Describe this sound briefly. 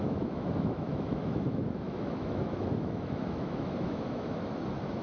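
North Sea surf breaking and washing up a sandy beach in a steady, continuous roar, with wind buffeting the microphone.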